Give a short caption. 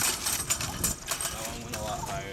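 A quick run of clattering knocks from a homemade spring-powered wooden Frisbee thrower as its lever arm is released.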